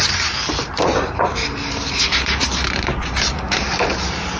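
Thick pages of a hardcover picture book being turned by hand: faint paper rustling, with a couple of soft taps about a second in.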